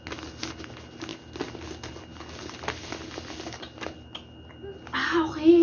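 Clear plastic packaging crinkling and rustling as it is handled, with many small irregular crackles over the first four seconds. A brief bit of a woman's voice comes near the end.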